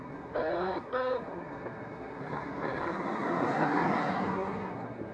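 Two short horn honks, then PCC streetcar #1704 rolling past close by, its running noise swelling to a peak and fading as it goes by.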